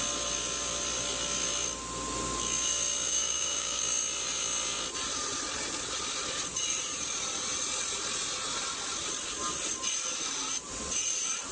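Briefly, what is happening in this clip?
Power tool running.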